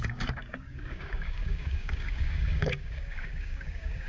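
Pool water sloshing and splashing around a camera held at the waterline, with a steady low rumble of water buffeting the housing. Sharp splashes come at the start and again about three seconds in.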